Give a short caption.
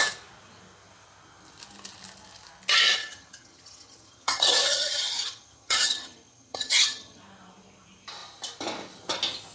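A metal ladle scraping and knocking against a metal wok as curry is stirred and scooped.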